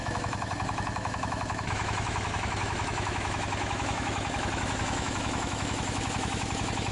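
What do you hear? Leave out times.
Two-wheel walking tractor's single-cylinder diesel engine running steadily with a fast, even clatter as the tiller works through a flooded rice paddy.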